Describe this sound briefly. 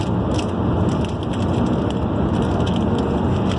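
Steady road and engine noise inside a moving car's cabin, with irregular crinkling of a foil Doritos chip bag being handled.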